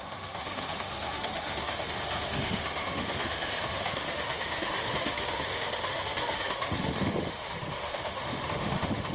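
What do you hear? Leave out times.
Fiat 480 tractor's three-cylinder diesel engine running under load while its front-mounted reaper cuts standing wheat, with the mechanical clatter of the machine.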